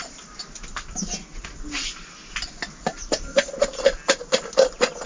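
A run of sharp, evenly spaced knocks, about four a second, starting about halfway through and growing louder toward the end, the louder ones with a short ringing note; a few faint scattered clicks come before it.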